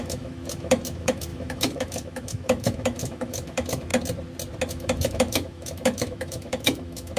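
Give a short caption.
Ratchet wrench clicking in rapid, repeated strokes as it backs out the upper bolt of a rear shock absorber.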